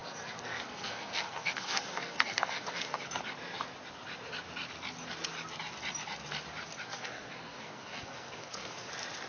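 Two small dogs panting and scuffling as they chase each other, with many short sharp ticks, thickest between one and three seconds in.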